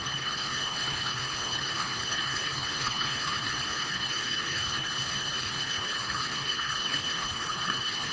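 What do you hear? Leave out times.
Helicopter turbine engine running on the ground: a steady high whine over a constant rushing engine noise.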